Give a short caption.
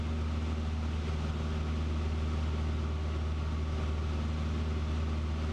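Cessna 150's four-cylinder Continental O-200 engine and propeller in flight, a loud steady drone heard from inside the cabin.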